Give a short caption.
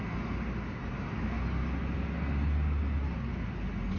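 Volvo B9SALF articulated bus heard from inside the cabin while driving: its Volvo D9B diesel engine and Voith automatic gearbox running with a steady low rumble.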